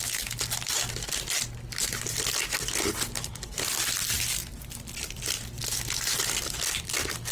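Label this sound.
pack wrapper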